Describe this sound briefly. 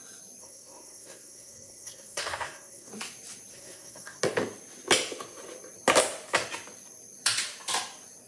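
Irregular sharp clicks and knocks of a plastic food container and its lid being handled on a kitchen counter, over a steady background hiss with a faint high whine.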